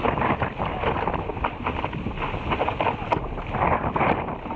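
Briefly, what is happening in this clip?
Wind buffeting the microphone over water rushing and splashing against the bow of a Topper Topaz dinghy sailing fast through chop, a continuous loud rush that surges irregularly.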